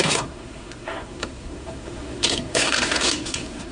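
Thermal receipt printer printing receipts: its whirring run stops just after the start, and after a pause of about two seconds a rapid clicking chatter sets in for about a second.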